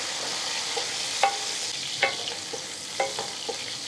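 Onions, tomatoes and green chillies sizzling in hot oil in an aluminium pot while a wooden spoon stirs them, knocking against the metal several times with a short ring.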